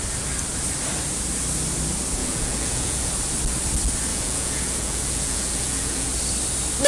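Steady hiss with a low hum from an open recording microphone, fading in quickly after dead silence; a woman's voice starts near the end.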